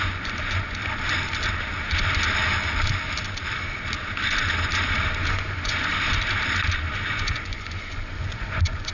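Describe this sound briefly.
Skis sliding and scraping over tracked powder snow, heard from the skier's own mounted camera.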